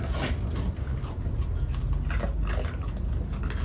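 Several raccoons eating dry kibble: scattered small crunches and chewing over a steady low rumble.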